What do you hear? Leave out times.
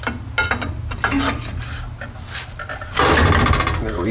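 Hand tools working a rusty disc-brake caliper off its bracket: a screwdriver prying and scraping metal on metal with scattered clicks and knocks.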